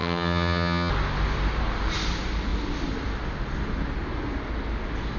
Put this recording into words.
Traffic Sound, In front of the convenience store